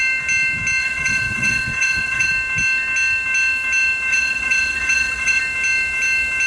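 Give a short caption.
Railroad crossing bell ringing steadily in an even, repeating rhythm while the crossing signals flash.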